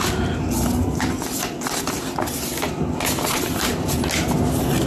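Paper rustling and crackling in the hands: a folded sheet of paper being handled beside a padded mailer, making an irregular string of small crisp crackles.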